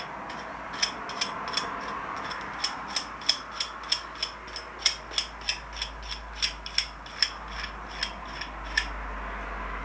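Steel jam nut being spun by hand onto the threaded rod of a Hellwig sway bar end link, clicking about three times a second as it turns on the threads. The clicking starts a little over half a second in and stops near the end.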